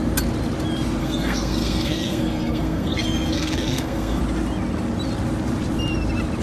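Gulls calling over a feeding flock, with chattering cries about one and a half seconds in and again about three and a half seconds in, over the steady low hum of a boat's engine.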